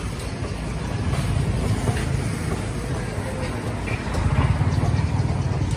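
Roadside traffic noise with a motorbike engine running: a steady low rumble that grows louder about four seconds in.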